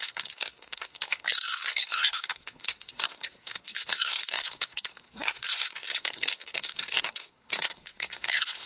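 Plastic makeup compacts and powder jars clicking, knocking and scraping as they are set and slid into a drawer organizer, with a stretch of squeaky plastic rubbing about one and a half seconds in.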